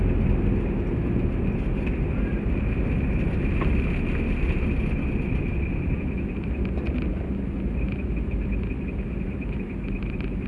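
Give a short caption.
Toyota Land Cruiser 70 heard from inside the cabin: a steady engine drone with road and tyre noise while cruising.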